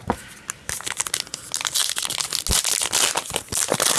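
Foil wrapper of a trading card pack being torn open and crinkled by hand: a quick run of crackles and rips starting about a second in.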